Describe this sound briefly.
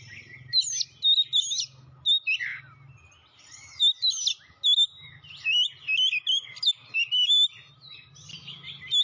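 Oriental magpie-robin singing: a rapid, varied run of high whistles and chirps that slide up and down, delivered in short phrases with brief gaps.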